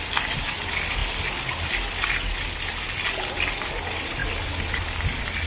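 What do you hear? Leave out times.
Several small ground-level fountain jets splashing steadily, their water falling back onto wet paving stones.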